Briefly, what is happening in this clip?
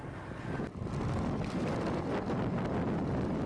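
Vehicle driving along a road, with wind rushing over the microphone and road noise that swells and eases several times, and a faint steady whine underneath.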